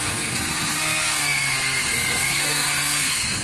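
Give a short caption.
Two-stroke chainsaw running at high revs as it cuts into a tree trunk for felling.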